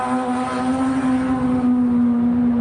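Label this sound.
drift car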